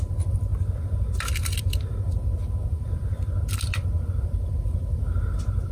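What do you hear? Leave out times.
Light clicks of miniature clay bricks being set down onto a toy trailer's plastic bed and against the other bricks, a few scattered clicks, over a steady low hum.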